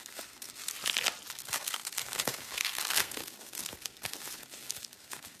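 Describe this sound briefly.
Bubble wrap crinkling as it is pulled open and unwrapped from a plastic coin slab.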